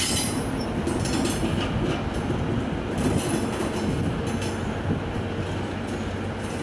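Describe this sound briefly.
JR DD200 diesel-electric locomotive running in a rail yard: a steady engine drone with wheel and rail noise.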